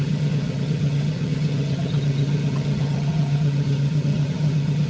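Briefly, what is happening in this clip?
Barley running out of a feed trailer's chute onto the ground with a steady hiss, over the even, pulsing run of the towing vehicle's engine.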